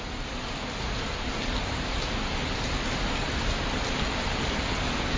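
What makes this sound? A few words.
rain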